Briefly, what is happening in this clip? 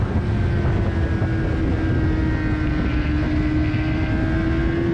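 Suzuki GSX-R 600 inline-four with an Akrapovic full exhaust running hard at high revs on track, its engine note rising and falling in long, slow sweeps, under heavy wind rush.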